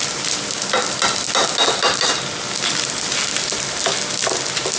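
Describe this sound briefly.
Roti dough frying in an oiled non-stick pan, the oil sizzling steadily.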